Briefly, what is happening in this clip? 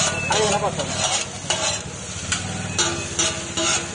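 Two metal spatulas clattering and scraping rapidly on a large flat iron griddle as chow mein noodles are tossed and chopped, over the sizzle of frying.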